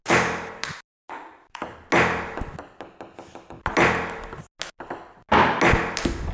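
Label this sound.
ping pong ball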